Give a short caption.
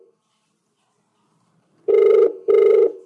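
Telephone ringback tone heard on a phone line.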